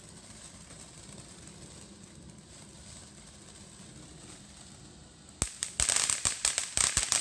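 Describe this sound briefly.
Ground fountain fireworks spraying sparks with loud, dense crackling.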